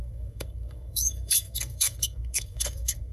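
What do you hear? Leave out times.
Small precision screwdriver backing out tiny screws from a laptop's internal brackets: scattered light clicks and a few short high squeaks, over a steady low hum. The squeaking comes from the screwdriver itself, which is worn and making noise.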